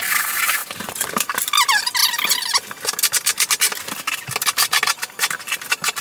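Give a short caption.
Plastic uncoupling membrane being handled and pressed down into thinset on a floor.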